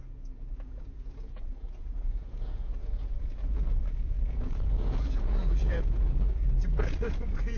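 Toyota Rush driving over a rough, unlit dirt road, heard inside the cabin: a low road and engine rumble with frequent knocks and rattles from the suspension and body, getting louder about halfway through.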